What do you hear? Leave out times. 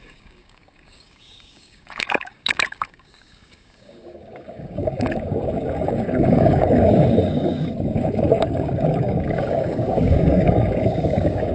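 Muffled underwater water noise picked up by a submerged camera, a dull continuous rushing and gurgling with nothing above the low end.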